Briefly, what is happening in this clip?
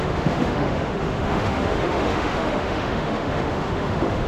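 River water rushing steadily, an even continuous noise.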